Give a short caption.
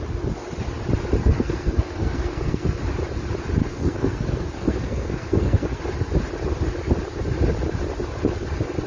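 Handling noise from a handheld camera: a low, uneven rumble with scattered soft knocks.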